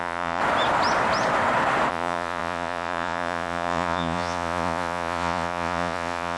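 Steady outdoor background noise, like distant city traffic, with a few short rising bird chirps in twos and threes, about half a second in, about four seconds in, and again near the end.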